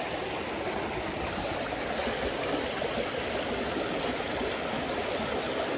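Small mountain creek babbling over rocks in a shallow riffle, a steady rush of running water.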